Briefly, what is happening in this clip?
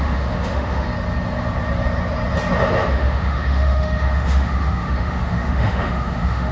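Interior ride noise of an NJ Transit Multilevel passenger coach running at speed: a steady low rumble with a faint steady hum, broken several times by brief sharp knocks.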